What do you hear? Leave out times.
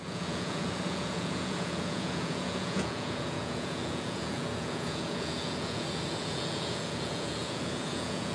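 TIG welding arc and welding machine running on a vertical 3G plate joint: a steady hiss with a low hum underneath.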